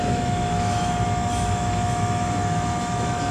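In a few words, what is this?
aerosol spray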